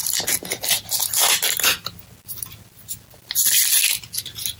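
Thin foil wrapper being peeled off a Kinder chocolate egg: quiet crinkling and tearing in several short bursts, with a longer burst about three and a half seconds in.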